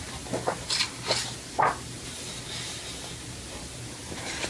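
Paper pages of a large hardcover book being turned by hand: a few brief rustles, then a short knock a little under two seconds in as a page comes down, and fainter rustling near the end.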